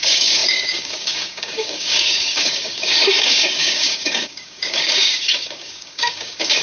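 Rustling of clothing and scuffling as a man and woman kiss and grapple at close quarters, starting under half a second in, in uneven surges with a few sharp clicks.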